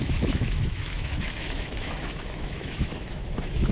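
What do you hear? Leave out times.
Wind buffeting the microphone while a cyclocross bike rolls fast over rough, rutted dirt, with a steady tyre rumble and frequent irregular knocks and rattles as the bike jolts over the bumps.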